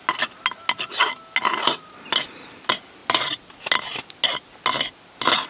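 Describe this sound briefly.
Ladle stirring a cooking pot over a wood fire, giving irregular sharp clicks and knocks against the pot.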